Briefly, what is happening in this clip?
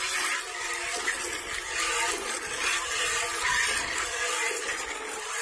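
Goat being milked by hand: streams of milk squirting into a metal pail partly full of frothy milk.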